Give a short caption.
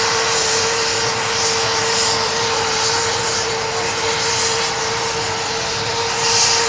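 Mil Mi-24 helicopter's twin turboshaft engines and rotor running on the ground before liftoff: a loud, steady rushing noise with a high, steady whine.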